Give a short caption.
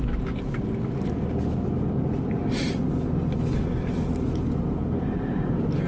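Car interior noise while driving: a steady low rumble of engine and road.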